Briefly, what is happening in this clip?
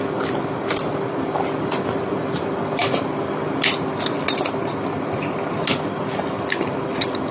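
Close-miked eating sounds: chewing and mouth smacks of rice and egg curry eaten by hand, with fingers squishing and mixing rice on a steel plate. Many short sharp clicks come at irregular intervals throughout, over a faint steady hum.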